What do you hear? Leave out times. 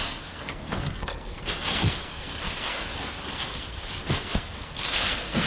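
Plastic trash bags rustling and crinkling as they are handled and shifted about in a dumpster, an uneven crackle with a few sharp knocks.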